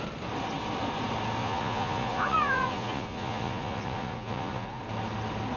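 Outdoor camcorder sound playing with the video clip: steady background hiss and hum, with one short, high, squeaky call about two and a half seconds in that rises and then falls.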